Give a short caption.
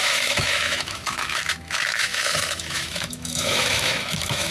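Dry toasted bread crushed and crumbled by hand in a bowl: a steady crunchy crackling with many sharp little clicks.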